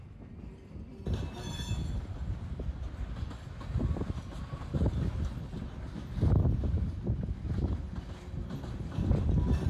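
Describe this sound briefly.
Freight cars rolling past with their wheels squealing.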